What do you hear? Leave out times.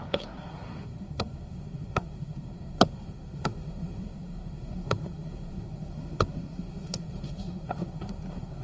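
Clicks of the Genesis G90's cabin controls: a quick run of detent clicks from a scroll wheel or knob.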